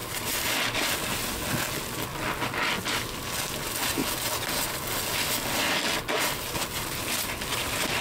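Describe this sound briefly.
Gloved hands squeezing and kneading a foam-soaked glitter scrub sponge in soapy lather: faint squelching and crackling of bursting bubbles in uneven surges.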